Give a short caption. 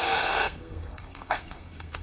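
Baby Alexandrine parakeet giving two long, harsh, raspy food-begging calls.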